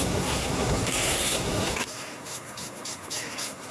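Craft scissors cutting through a thick ponytail of hair, a noisy cutting sound for about two seconds that stops abruptly, leaving only faint ticks.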